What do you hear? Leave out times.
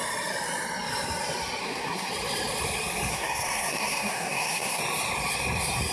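Handheld propane torch burning steadily, its flame held on a brass raw-water pump cover to heat it for silver soldering.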